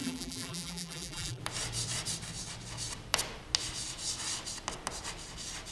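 Chalk writing on a chalkboard: faint scratching strokes, with a few sharper taps as the chalk meets the board.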